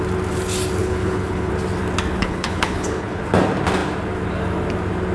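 Spoon stirring a thick cream sauce in a stainless steel pan, with a few light clicks and one sharp knock of the spoon against the pan about three and a half seconds in, over a steady low hum.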